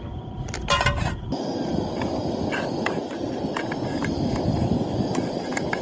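Bread frying in butter in a camping frying pan on a gas stove: a steady sizzle and hiss, with light clicks of metal tongs and spatula against the pan. There is a short clatter of metal about half a second in.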